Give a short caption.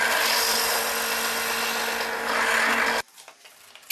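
Drill press boring holes through a metal piece.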